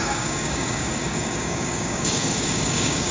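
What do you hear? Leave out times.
Kintetsu electric train standing at a station platform just after arriving, with a steady rumble and hum.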